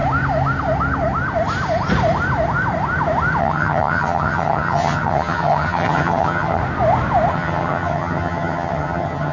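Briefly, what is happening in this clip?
Siren in a fast yelp.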